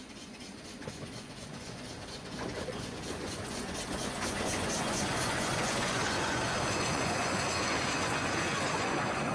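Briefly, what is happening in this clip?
A 2 ft gauge steam locomotive hauling a train approaches and passes close by, its exhaust beating in a rapid, even rhythm and growing loud as it nears, with wheels rolling on the rails. A high wheel squeal comes in on the curve as it draws level.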